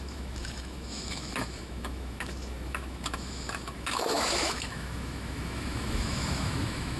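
A short splash in the river water about four seconds in, the loudest sound here, fading within about half a second. A few small sharp clicks come before it.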